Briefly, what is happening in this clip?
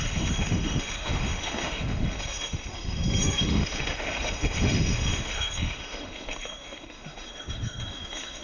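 Gravel bike riding up a lumpy, overgrown dirt singletrack: an irregular low rumble with knocks from the tyres and bike jolting over the bumps.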